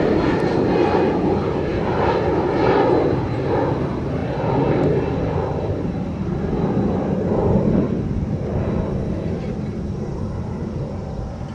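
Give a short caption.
Twin turbofan engines of a JASDF U-125A (Hawker 800-type jet) flying past low.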